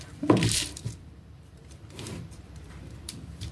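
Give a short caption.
Clinks and knocks of a plastic jar of Himalayan salt and a glass salt grinder being handled.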